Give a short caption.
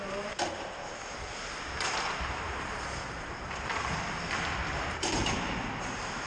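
Ice hockey game heard from the players' bench: a steady rink din broken by sharp cracks and thuds of sticks, puck and boards, with players' indistinct shouts.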